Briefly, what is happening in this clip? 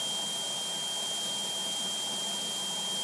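Steady rush of airflow over the canopy inside a DG-505 glider cockpit in flight, with a thin, steady high-pitched tone throughout.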